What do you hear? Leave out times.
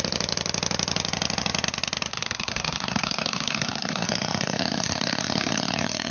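Custom chopper motorcycle engine running as the bike rides away, growing gradually fainter.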